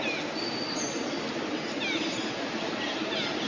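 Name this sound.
bird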